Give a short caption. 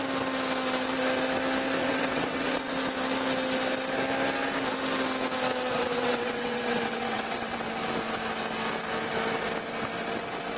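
Sport motorcycle engine running at steady revs while cruising, with wind rush on the microphone.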